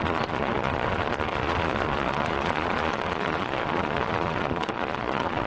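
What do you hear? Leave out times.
Heavy rain falling on a car's roof and windshield, heard from inside the moving car, with the car running on the wet road underneath.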